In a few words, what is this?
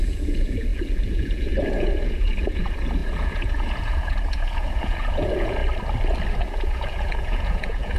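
underwater ambience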